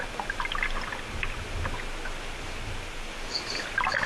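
Wing paddle blades dipping into and pulling through flat water with light splashes and drips, the strongest splash about four seconds in. A steady low rumble runs underneath.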